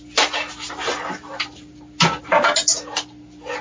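A few separate knocks and clicks of the plastic Ninja blender being handled: its motor top being seated and its cord and plug being handled, with the motor not yet running.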